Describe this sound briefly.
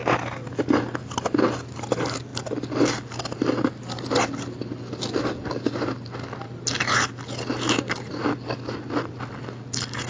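Close-up crunching and chewing of soft, fresh-blended ice pressed into small chunks. The bites come in clusters of crisp crackles, with quieter pauses between mouthfuls.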